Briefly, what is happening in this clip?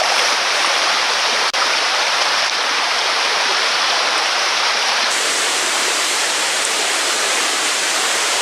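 Water of a small rocky mountain creek running steadily.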